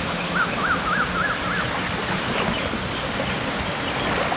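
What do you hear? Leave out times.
Small waves lapping on a sandy shore in shallow water, a steady soft wash.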